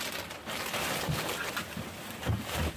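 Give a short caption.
Rummaging through stored belongings: irregular rustling and clattering of objects being moved and handled, with a few sharper knocks.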